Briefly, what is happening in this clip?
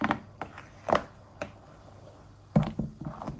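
A wooden spoon stirring melting butter in an aluminium pot, knocking and scraping irregularly against the pot, over a low steady hum.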